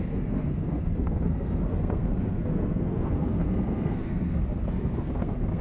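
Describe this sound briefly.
Strong wind buffeting the microphone over the steady rush of rough sea breaking along a large vessel's bow.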